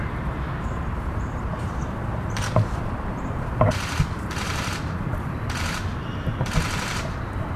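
Camera shutters firing in short rapid bursts, several in a row about a second apart from a third of the way in, over a low steady background rumble.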